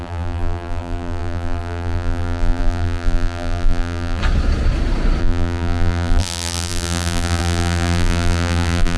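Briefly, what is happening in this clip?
City bus engines idling close by with a steady low rumble.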